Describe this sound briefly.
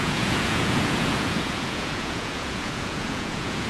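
Small Baltic Sea waves washing onto a sandy beach.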